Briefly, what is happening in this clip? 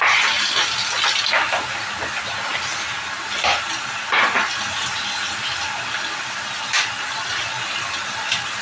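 Kitchen tap water running steadily into a plastic basin in the sink, with scattered sharp clicks and knocks as bok choy is handled and trimmed with a knife.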